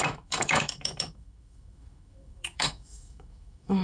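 A few light clicks and taps of makeup products and a brush being handled: a quick cluster in the first second, then a quiet stretch, then two more sharp clicks a little before three seconds in.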